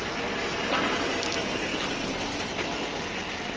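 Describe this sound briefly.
A small motorized hand cart running, a steady mechanical hum with scattered clicks and clatter from the steel pots and plastic buckets on its bed.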